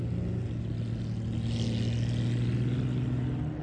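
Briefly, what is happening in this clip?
Engine noise with a low, steady pitch and a ladder of overtones.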